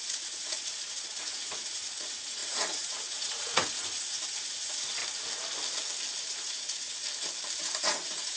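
Meat sizzling on the grate of a small portable gas grill, a steady crackling hiss with a few sharper pops.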